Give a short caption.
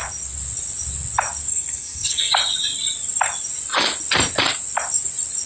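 Steady high-pitched insect drone.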